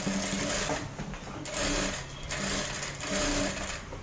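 Industrial sewing machine stitching a half-inch seam through blouse fabric, its motor starting and stopping in short runs.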